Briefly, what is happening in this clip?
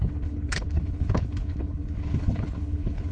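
Irregular knocks, taps and clicks of hand work at a bathroom vanity as wooden trim notched around the sink is worked loose and the under-sink plumbing is handled.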